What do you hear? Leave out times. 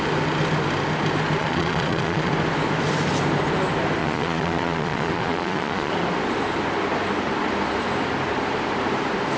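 Small DC motor of a speed-control trainer running with a steady whirring noise as its speed is turned up and down by hand.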